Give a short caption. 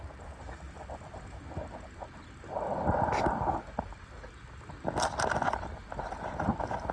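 A horse moving at a walk and jog in deep sand, its hoofbeats coming as soft, uneven thuds with a few sharper knocks.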